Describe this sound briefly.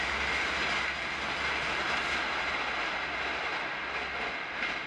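Coaches of a Rajdhani Express train rushing past at about 130 km/h: a loud, steady noise of wheels on rail with clickety-clack over the joints and a low rumble.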